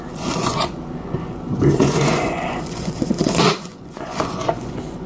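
Kitchen knife slicing through a peeled onion on a cutting board, with irregular scraping and cutting noises and one sharp knock about three and a half seconds in.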